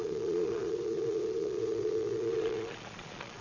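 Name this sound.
dial tone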